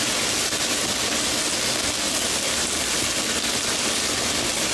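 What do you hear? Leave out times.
Turkey bacon sizzling on a stovetop griddle: a faint, steady frying hiss with a few small pops.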